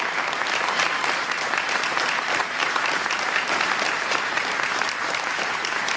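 An audience applauding steadily: many hands clapping together.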